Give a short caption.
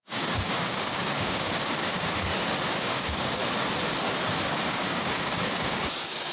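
Waterfall pouring onto a rocky stream bed.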